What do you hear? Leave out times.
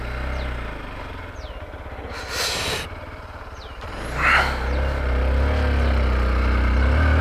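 Hero Xpulse motorcycle being ridden off-road.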